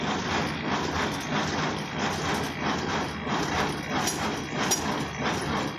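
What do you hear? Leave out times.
Kubota square baler running steadily, its feed and baling mechanism clacking at a regular beat over the hum of the driving engine.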